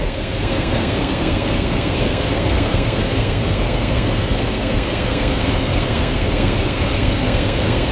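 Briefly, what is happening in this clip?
Gleaner combine harvesting corn: a steady, dense machine rush of engine, threshing and the corn head gathering stalks, unbroken and even throughout.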